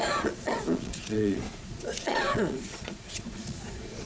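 A few short coughs and throat-clearings, the loudest a little over two seconds in, with a brief low murmur of a voice between them.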